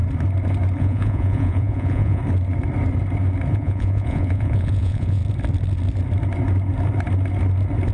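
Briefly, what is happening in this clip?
Loud, steady low rumble of wind and road vibration on the microphone of a seat-post-mounted GoPro Hero 2 while the bicycle rolls along a paved path.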